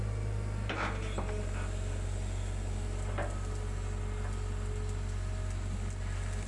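Hitachi hydraulic excavator running steadily while digging, heard from the cab: a constant low engine hum with a few short knocks and scrapes from the bucket and arm, the sharpest about a second in and again about three and a half seconds in.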